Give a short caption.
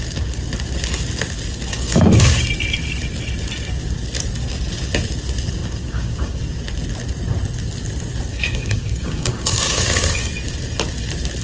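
Meat and green peppers sizzling on the wire grate of a small tabletop BBQ stove, a steady crackling hiss with scattered pops.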